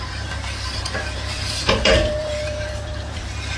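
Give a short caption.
A utensil stirring rice and milk in a cooking pot, with soft scraping against the pot.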